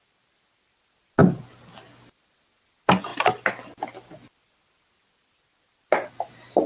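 A few sharp knocks and clicks, one alone and then two small clusters of three or four, each dying away quickly, with a faint hiss and low hum behind them while they sound.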